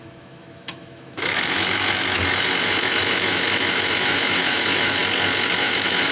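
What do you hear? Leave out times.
Plastic clicks and knocks of an HP LaserJet printer's cartridge being seated and its front door being opened and shut repeatedly.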